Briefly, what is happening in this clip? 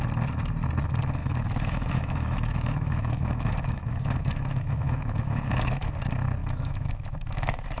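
12-volt electric ride-on toy four-wheeler (Kawasaki-branded) driving on pavement: a steady low rumble of its plastic wheels and body, with a faint whine from its drive motors.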